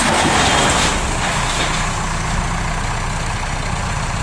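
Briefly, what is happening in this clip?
JCB backhoe loader's diesel engine revving up and down in repeated surges as the machine works its loader.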